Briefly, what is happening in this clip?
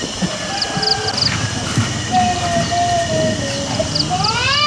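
A near-silent lull with faint, distant animal calls.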